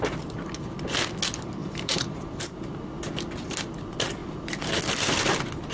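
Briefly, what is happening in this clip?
Thin plastic treat bags crinkling and rustling as they are handled and filled with small party favours, with scattered light clicks and taps from the plastic toys and pencils going in.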